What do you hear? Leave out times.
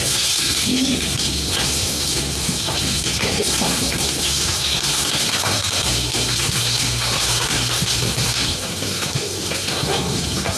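Sliced red onion hitting hot cooking oil in a nonstick frying pan and frying with a steady sizzle.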